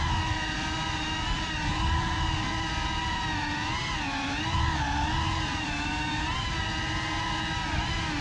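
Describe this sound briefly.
FPV quadcopter's brushless motors and propellers whining steadily, the pitch rising and dipping again and again with throttle changes.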